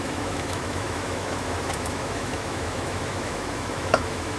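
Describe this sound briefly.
Steady low background hum with a few light clicks of a spatula and whisk against the bowls as diced mango is scraped into custard.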